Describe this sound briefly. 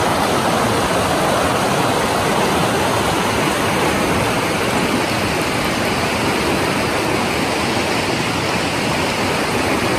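Mountain river rushing over shallow rapids: a steady, even rush of water.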